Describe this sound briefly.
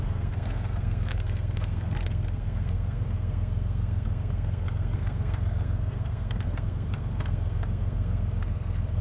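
Porsche 911 flat-six engine idling with a steady low rumble, with a few light clicks.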